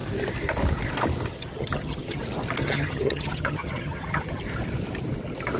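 Wet gill net being pulled by hand into an outrigger boat: water dripping and splashing off the mesh, with scattered light clicks and taps of net and fish against the hull over a low rumble of wind and waves. One sharper click comes about two and a half seconds in.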